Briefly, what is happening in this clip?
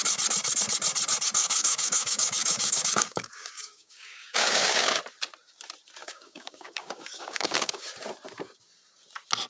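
Plywood board being sanded by hand: rapid, continuous back-and-forth rubbing strokes.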